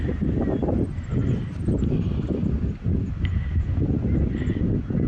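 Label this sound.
wind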